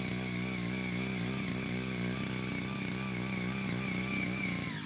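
Ching Yee CY80 mini power tiller's 78.5 cc engine running steadily under load as its six rotary tilling blades churn soil and weeds, with a steady high whine over the engine. About five seconds in, the engine note drops suddenly.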